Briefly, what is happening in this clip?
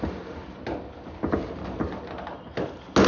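Fireworks and firecrackers going off.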